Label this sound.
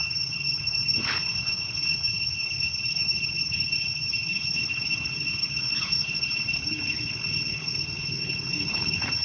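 cicadas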